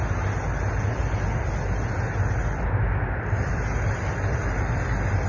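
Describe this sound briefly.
Steady low rumble and wind noise on a small boat at sea, with no break or change.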